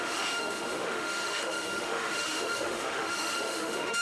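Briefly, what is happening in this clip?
Ledinek Stratoplan 4VA calibration planer running with timber boards feeding through: a steady machine noise with a high whine and irregular clacking and knocks from the boards on the feed.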